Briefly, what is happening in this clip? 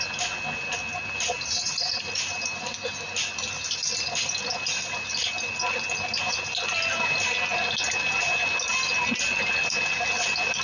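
Hot oil in a nonstick wok sizzling and spitting as flour-dusted small fish are laid into it one by one, with scattered crackles that grow denser as more fish go in.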